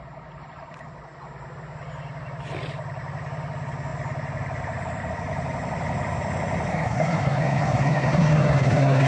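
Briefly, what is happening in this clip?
Locomotive-hauled passenger train passing through the station.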